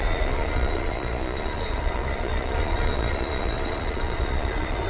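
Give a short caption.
Class 66 diesel locomotive's EMD two-stroke V12 engine running with a steady low rumble and a faint high whine.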